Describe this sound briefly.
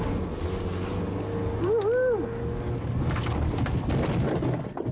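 Car engine running and pulling hard, heard from inside the cabin as the car accelerates.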